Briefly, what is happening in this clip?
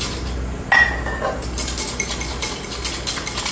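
Metal whisk beating egg yolks in a glass bowl: rapid, steady clicking against the bowl, with two brief pauses. The yolks are being whisked nonstop while warm milk is dribbled in to temper them.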